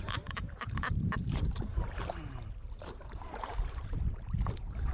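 A woman laughing hard in quick bursts for about the first second and a half. After that comes a low rumble of wind and water around the moving kayak.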